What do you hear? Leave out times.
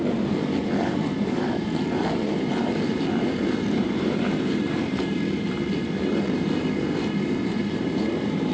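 A pack of Harley-Davidson V-twin motorcycles running together at idle, a loud, steady drone of many engines overlapping.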